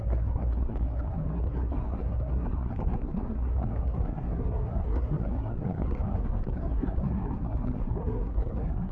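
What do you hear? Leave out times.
Steady low drone of a car cruising at highway speed, heard from inside the cabin: engine hum and tyre and road noise at an even level.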